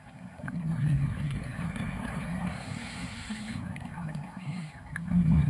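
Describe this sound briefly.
Scuba divers' exhaled regulator bubbles recorded underwater.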